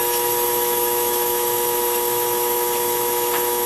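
Motor of a flat-hone shear-sharpening machine running with its disc spinning: a steady hum of several fixed tones.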